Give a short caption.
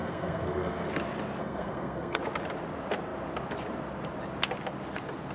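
Scattered sharp clicks and creaks from an RV window frame being pushed and pried loose from the sealant glued along its edge.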